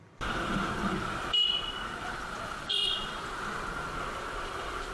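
A motorcycle on the move, its steady engine and road noise starting abruptly about half a second in, with a horn tooting twice, briefly, about a second and a half apart; the first toot is the loudest.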